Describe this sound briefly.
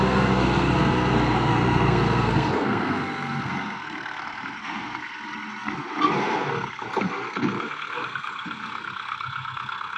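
Fiat 640 tractor's four-cylinder diesel engine working hard under load, straining to haul a loaded trolley up a muddy slope. Its pitch rises and falls a few times, and the sound changes abruptly several times.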